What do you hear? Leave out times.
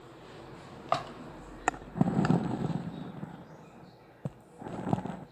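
Handling noise: several sharp clicks and knocks.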